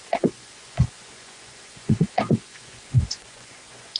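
Computer mouse clicking against a quiet room: a run of short, sharp clicks, several in quick pairs, with a brief high-pitched blip near the end.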